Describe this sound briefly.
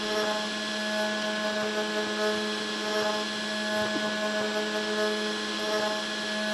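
Wizmaker Artisan 01 desktop CNC router engraving pine with a 30-degree V-bit. The spindle runs steadily under a constant hum.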